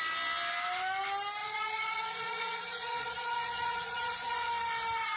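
Handheld electric router cutting a groove into a mahogany rifle stock: a loud, steady high-pitched whine that climbs in pitch about half a second in and sinks again near the end as the bit takes and eases off the cut.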